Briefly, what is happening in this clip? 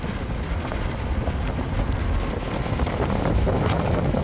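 Vehicle driving along a rough dirt track.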